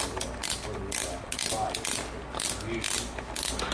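Socket ratchet loosening a 10 mm nut on the intake manifold of a GY6 157QMJ scooter engine, its pawl clicking in short runs of several clicks a second.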